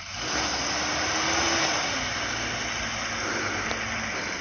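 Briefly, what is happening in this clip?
A jeep's engine working hard through deep snow, heard from a distance under a steady hiss.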